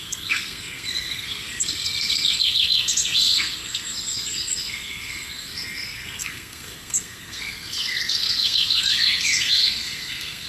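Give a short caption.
Songbirds singing.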